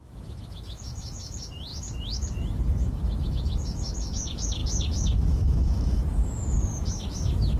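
Songbirds singing: bursts of quick, high chirping runs, with one thin falling whistle about two thirds of the way through. A low rumble sits underneath and grows louder.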